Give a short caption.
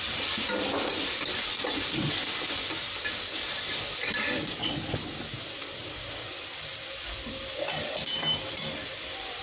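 Chopped onion, dry coconut and garlic sizzling in a kadai while a steel spatula stirs them, scraping and clinking against the pan at irregular moments. They are being roasted only to a light golden for a ground masala paste.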